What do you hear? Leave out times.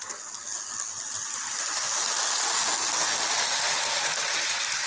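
HO-scale model train running on its track.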